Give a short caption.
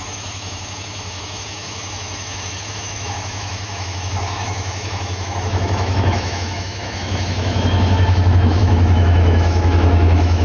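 DSB Me-class diesel-electric locomotive, with its EMD V16 engine, hauling double-deck coaches past at speed. A high-pitched whine is heard as it approaches.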